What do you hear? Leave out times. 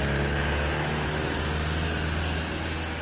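A motor vehicle's engine running, a steady low drone that rises and falls slightly in pitch, over street noise.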